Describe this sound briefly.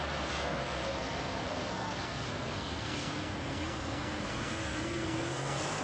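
A field of dirt late model race cars running laps on a dirt oval, their V8 engines loud and continuous, revving up and down in pitch as the cars go around.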